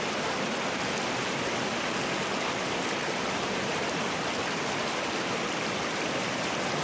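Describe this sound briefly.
River water rushing steadily past a large rock, an even, unbroken rushing.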